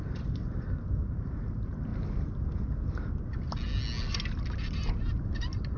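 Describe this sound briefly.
Steady low rumble of wind and water on the microphone.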